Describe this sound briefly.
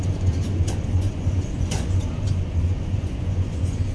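Tyne and Wear Metrocar running through a tunnel, heard from inside the car: a steady low rumble of wheels and running gear, with a few sharp clicks from the track.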